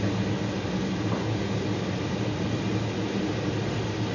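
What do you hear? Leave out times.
Ground spices frying in hot oil, sizzling steadily over a constant low hum.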